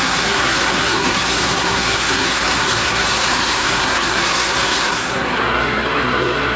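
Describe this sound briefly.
Kubota MX5400 tractor's diesel engine running steadily while it carries a loaded bucket of rock.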